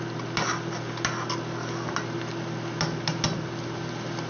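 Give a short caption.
Butter and chopped peppers, onions and mushrooms sizzling in a nonstick frying pan while a plastic spatula stirs them, with frequent clicks and scrapes of the spatula against the pan.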